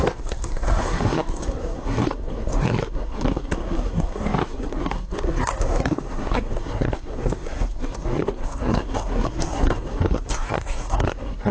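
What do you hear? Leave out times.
Close-up crunching and chewing of crumbly reshaped ice, a dense, continuous run of crisp crunches with a powdery crumble.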